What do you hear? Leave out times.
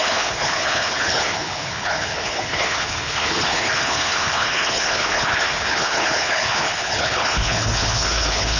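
Automatic expansion bolt assembly machine running: a steady, dense metallic rattle of parts being shaken along its vibratory bowl feeders.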